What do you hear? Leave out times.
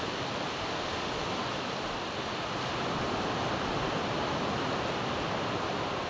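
Surf washing onto a sandy beach: a steady hiss and wash of waves that swells a little now and then.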